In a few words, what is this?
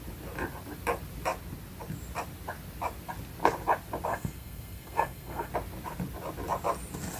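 card sleeves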